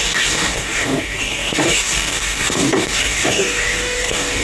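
Metal spatula scraping and knocking against a large wok as a heap of noodles is tossed and mixed, with irregular strokes over a steady faint hiss.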